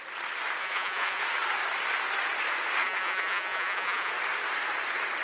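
Audience applauding in a large hall. It swells over about the first second, then holds steady.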